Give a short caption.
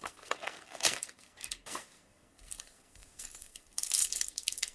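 Foil wrappers of 2016 Bowman's Best baseball card packs crinkling as they are pulled from their cardboard box and handled, in irregular bursts.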